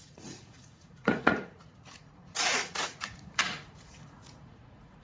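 Clear Scotch tape pulled off its dispenser roll and torn off in a loud rip about halfway through, with a few short taps and rustles from handling the paper-covered board.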